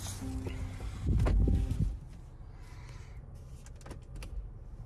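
The Land Rover Defender's chime sounds once, then the driver's door is pulled shut with a heavy thump about one and a half seconds in. A few light clicks follow.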